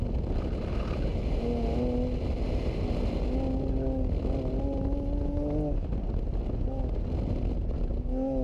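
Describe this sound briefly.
Infiniti G35's 3.5-litre V6 driven hard on an autocross run, heard from the cockpit.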